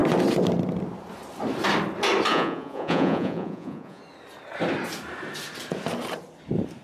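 Several metal clunks and knocks as an El Camino's hood is unlatched and swung open, mixed with bumps from the camera being set down and picked up. There is a short scraping stretch past the middle and a final thud near the end.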